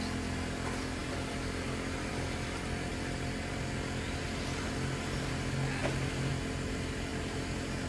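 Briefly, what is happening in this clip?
A steady low mechanical hum that holds one pitch throughout, over outdoor background noise.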